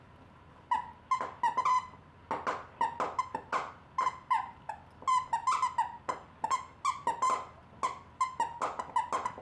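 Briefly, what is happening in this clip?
A dog chomping on a squeaky plush toy.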